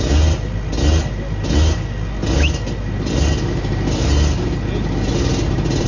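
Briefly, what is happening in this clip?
Rotax Max Evo 125 cc two-stroke kart engine.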